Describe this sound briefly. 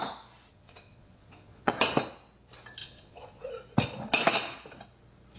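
Dishes and glassware clinking and knocking as they are handled and set down in a kitchen cupboard, in about eight separate clatters, some with a brief ring.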